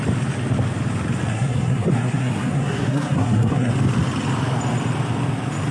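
Street traffic noise with a vehicle engine running close by as a steady low hum, and a few brief knocks.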